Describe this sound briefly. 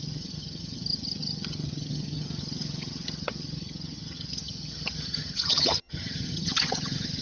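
Muffled water sloshing and gurgling around a phone's microphone held in muddy creek water, with scattered small clicks.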